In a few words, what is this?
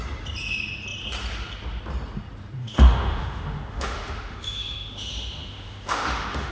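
badminton play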